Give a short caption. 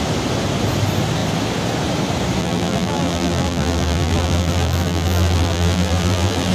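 A swollen, muddy river in flood rushing past: a loud, steady, unbroken rush of water.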